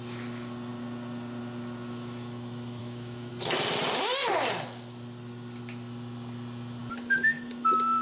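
A man whistling a few short notes near the end, over a steady shop-machine hum. A loud rushing hiss about a second long comes near the middle.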